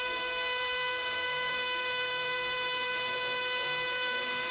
Svalbard, Svalbard and Jan Mayen - SvalSat, Svalbard Satelite Station
The recording is from the electromagnetic noise picked up at the NASA Satelite station.
Longyearbyen, Svalbard and Jan Mayen, 10 October 2011